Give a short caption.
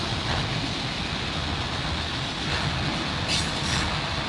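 Freight train autorack cars rolling past: a steady rumble and rattle of steel wheels on the rails, with a faint high wheel squeal at times.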